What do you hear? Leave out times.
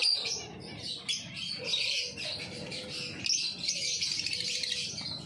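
Lovebirds chirping and chattering.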